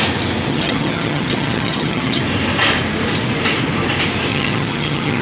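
Steady low mechanical rumble, with light clicks of a knife slicing salmon fillet against a plastic cutting board and one sharp click about two and a half seconds in.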